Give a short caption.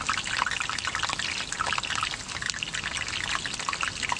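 Whole onion, cut into a flower, sizzling steadily in hot oil with dense small crackles as it fries and starts to brown.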